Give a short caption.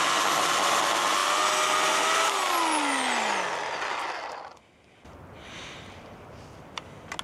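Oregon CS1500 corded electric chainsaw running with a steady whine while cutting into a log.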